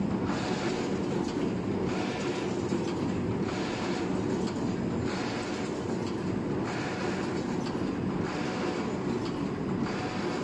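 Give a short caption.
Automatic steel wire clothes-hanger making machine running.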